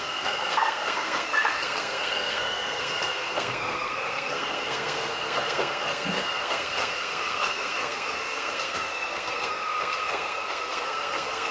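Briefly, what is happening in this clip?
LGB G-scale electric model train running around its track, with a steady whine and scattered light clicks from the wheels over the track.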